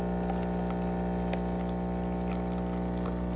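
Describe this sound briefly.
Jura A1 espresso machine brewing: after a short lull.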